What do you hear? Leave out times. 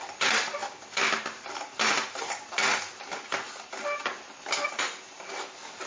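Sharp clicks and light knocks of hard plastic and vinyl as a rubber band powered car's back wheels, two vinyl singles on a garden-cane axle, are turned by hand to wind up its rubber band.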